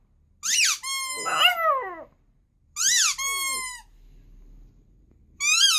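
Puppy howling: a few drawn-out, high-pitched howls with short pauses between. Each howl rises and then holds or slides down in pitch, and another starts near the end.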